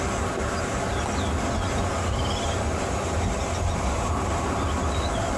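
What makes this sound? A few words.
jet engine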